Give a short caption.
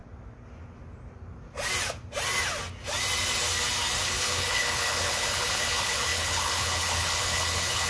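Power drill running: two short bursts.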